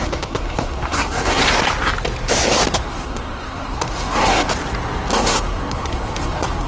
Chapin Ave - melting snow drips and construction noise
some wet, slushy snow melting off a roof and dripping into a puddle at the base of a concrete block wall. I'm walking on what's left of the crunchy snow and ice. We can hear some construction noises reflected off the wall. Recorded with an Olympus LS-10 and LOM mikroUši + windbubbles
Rhode Island, United States, 3 February 2021, 01:00